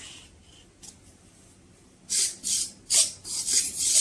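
Small servos in a RadioLink A560 model plane driving its control surfaces as the transmitter sticks are pushed in manual mode. After a quieter first half, there are about five short bursts in the last two seconds.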